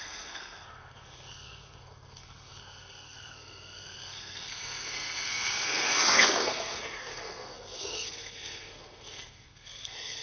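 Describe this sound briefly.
Reely radio-controlled car driven at speed, its motor whining and sweeping up and down in pitch as it races toward and away from the listener.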